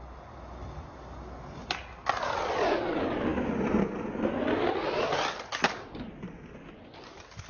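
Skateboard rolling on pavement, a sharp pop and a clack as it gets onto a concrete hubba ledge about two seconds in, then a loud grinding scrape for about three seconds as it slides down the 27-stair ledge. A loud clack as it comes off near the bottom, followed by a few smaller knocks.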